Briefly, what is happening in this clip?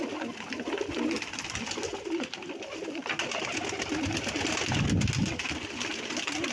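A loft full of domestic pigeons cooing continuously, with a few short rustles and one low thump late on.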